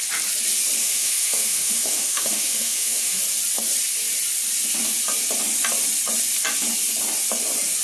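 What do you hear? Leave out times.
Sliced onions, beans and diced carrots sizzling in hot oil in a metal kadai, a steady hiss.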